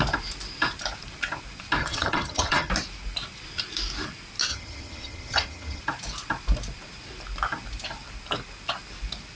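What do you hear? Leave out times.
Wooden spoon stirring thick choux pastry dough in a stainless steel saucepan over low heat, giving faint, irregular clicks and taps as it knocks against the pan.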